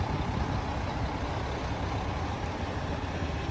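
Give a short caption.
Mack CL713's 12-litre inline-six diesel idling steadily.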